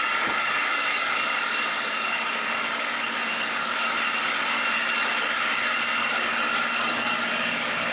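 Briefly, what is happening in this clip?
Helibrás AS350 B3 Esquilo helicopter approaching low to land: a steady high turbine whine over the rush of the main rotor, swelling and easing gently as it comes in.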